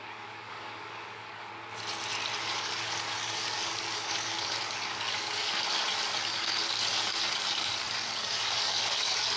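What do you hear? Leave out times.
Pomfret fish shallow-frying in hot oil in a pan.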